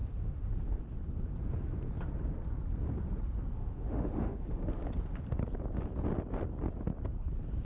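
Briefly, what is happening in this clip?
Santa Cruz Bronson mountain bike ridden fast down a rough dirt trail: steady wind buffeting on the microphone and tyre noise, with frequent rattles and knocks from the bike over bumps.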